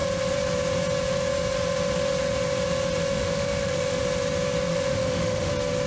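Multirotor drone's motors and propellers whining at a steady, high pitch while it hovers, with a rough rushing noise under it.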